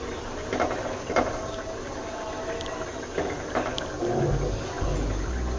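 Metal ladle scraping and tapping in a nonstick frying pan as white batter is spread in circles, with a few short knocks and some dull bumps near the end.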